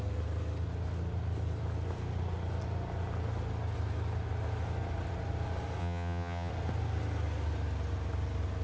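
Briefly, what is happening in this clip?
Off-road vehicle engine running steadily at low trail speed, a constant low drone with small rises and falls in pitch.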